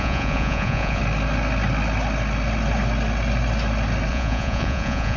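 Farm tractor's diesel engine running steadily under load as it pulls a cassava planter.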